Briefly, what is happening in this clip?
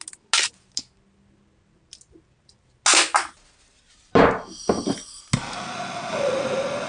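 Handheld gas torch: a scattering of sharp clicks and taps as it and a brazing rod are handled.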